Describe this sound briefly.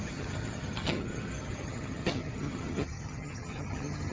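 Diesel engine of earthmoving machinery running steadily.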